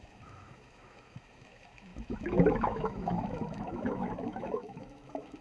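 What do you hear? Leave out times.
Scuba diver's regulator exhalations heard underwater.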